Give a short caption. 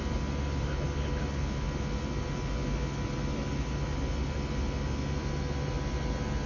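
Steady cabin noise of an Airbus A320 climbing out: a deep, even rumble of jet engines and airflow with a few constant humming engine tones over it, heard from a window seat.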